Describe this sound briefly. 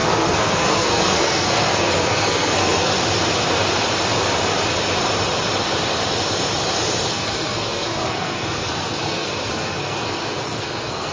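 A Transavia Boeing 737's twin jet engines running at taxi power, a steady rushing whine. It fades gradually as the airliner turns and moves away.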